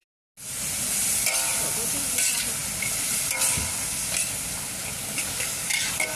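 Pounded tapioca leaves sizzling as they are stir-fried in a wok, with a metal spatula scraping and knocking against the pan as it turns them. The sound cuts out completely for a moment just under half a second in.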